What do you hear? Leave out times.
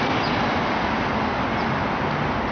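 BMW Z4 sDrive30i driving at a steady speed: an even road and tyre noise with a low engine hum underneath, neither rising nor falling.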